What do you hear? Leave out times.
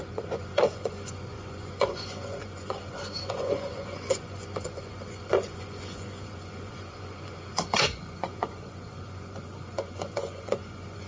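Scattered light clicks and taps of a plastic handheld voltage detector being moved against a switched-on contactor's terminals.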